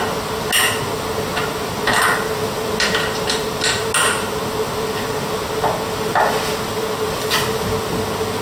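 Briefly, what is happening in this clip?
Irregular small clicks and taps as hands fit bolts and hardware into a bentwood rocking-chair frame.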